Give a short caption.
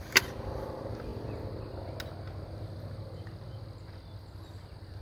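Under-barrel 37 mm launcher being loaded and closed.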